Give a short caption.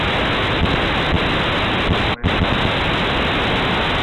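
Loud, steady static hiss from a low-quality recording, broken by four brief dropouts.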